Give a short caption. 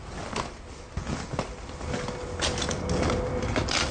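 Footsteps crunching over fallen plaster, glass and ceiling debris: irregular crunches and sharp clicks, some louder than others.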